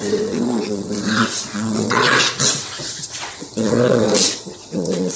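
Barbet dog growling in about four rough bouts of half a second to a second and a half each, with a sharper, higher sound about two seconds in, while rolling about at play.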